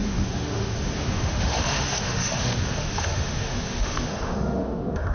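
Swimming-pool water sloshing and splashing right against the action camera's microphone as it is carried along at the surface, a steady rushing hiss that eases off near the end.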